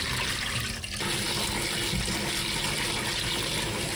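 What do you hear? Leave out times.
A pot of water boiling on the hob while green garlic is stirred in it to blanch.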